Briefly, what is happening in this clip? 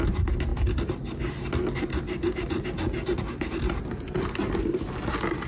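Scratching and rustling of a motorcycle helmet's fabric liner being handled and pulled against the hard shell.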